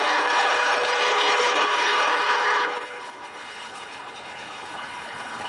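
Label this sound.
train horn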